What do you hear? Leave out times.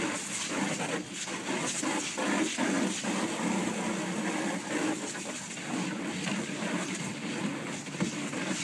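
Garden hose spraying water into a plastic paddling pool, a steady hiss broken by irregular splashes as a dog moves about in the water and snaps at the stream.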